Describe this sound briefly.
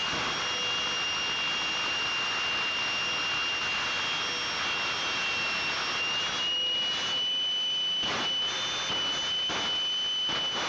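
Jet-powered funny car's turbine running at the starting line.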